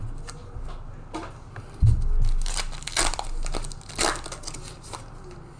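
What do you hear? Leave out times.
Panini Mosaic foil card pack being torn open, its wrapper crinkling.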